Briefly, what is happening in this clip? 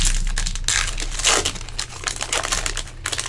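Foil wrapper of a 2023 Panini Elite Extra Edition Baseball card pack crinkling as it is torn open and the cards are pulled out.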